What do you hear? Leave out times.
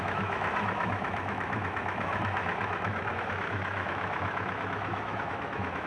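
Street procession noise: vehicles running and people talking, with a steady low hum underneath.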